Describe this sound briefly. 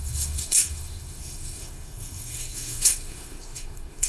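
Fresh grass stems rustling and snapping in about five brief, crisp bursts as the cut grass is handled.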